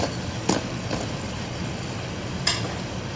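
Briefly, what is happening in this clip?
Samosas deep-frying in a pot of hot oil.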